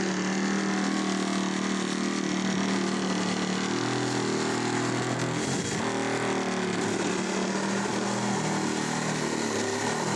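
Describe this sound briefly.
Bee vacuum's motor running with a steady whine.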